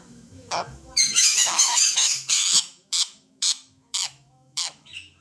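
Pet parrots calling: a harsh, shrill screech lasting about two seconds, then a string of short, sharp squawks about twice a second.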